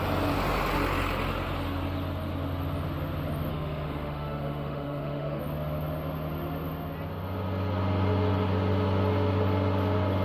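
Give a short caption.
Diesel engine of a truck fully loaded with sugarcane, pulling up an incline.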